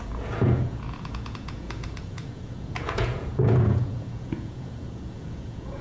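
Two dull knocks of handling noise about three seconds apart, the second louder and deeper, with a few faint light ticks between them.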